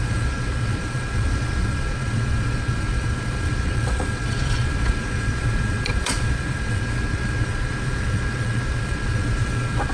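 A steady low hum with a faint high whine underneath, broken by one sharp click about five and a half seconds in and a few fainter ticks.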